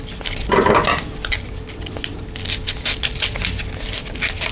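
Plastic florist ribbon crinkling as it is folded and pressed flat by hand, then scissors snipping through it, heard as a run of small sharp clicks and crackles.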